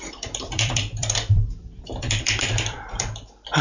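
Typing on a computer keyboard: runs of quick keystroke clicks separated by short pauses. Just before the end, a short laugh starts.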